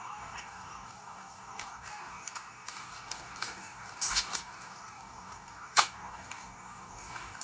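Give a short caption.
Close-miked eating sounds of cooked crab: chewing and sucking out crab meat, with irregular sharp clicks and crackles as the shell is bitten and worked apart.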